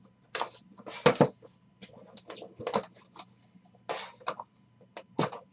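Cardboard box of a Panini Immaculate trading-card pack being handled and opened, its inner box sliding out of the sleeve. The cardboard and packaging scrape and crackle in irregular short bursts, the loudest about a second in.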